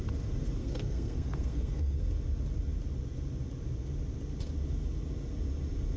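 Road noise inside a moving Mercedes-Benz car's cabin: a steady low rumble of tyres and engine while driving, with a few faint scattered ticks.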